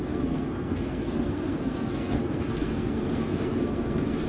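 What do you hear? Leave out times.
Diesel shunting locomotive's English Electric six-cylinder engine running as the shunter moves along the track.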